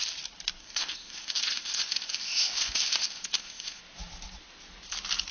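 Clear plastic packaging crinkling and rustling as it is handled, with many small irregular crackles and a few soft thuds.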